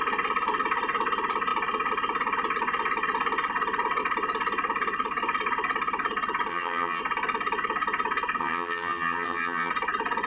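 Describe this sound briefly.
Sonalika DI 35 tractor's three-cylinder diesel engine running steadily under load, straining to pull a trailer heaped with sand out of a muddy rut.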